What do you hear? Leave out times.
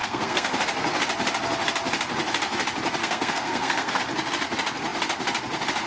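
Vande Bharat Express electric multiple-unit train running past at about 133 km/h: a loud, steady rush of wheel and air noise with rapid clicks of the wheels on the rails.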